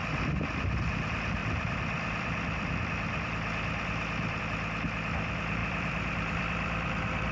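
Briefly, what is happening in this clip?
International Harvester 856 tractor engine idling steadily.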